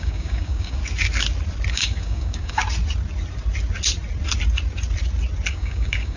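Prairie dogs chewing crunchy food: a string of irregular crisp crunches and clicks, with sharper ones about two and four seconds in, over a low steady hum.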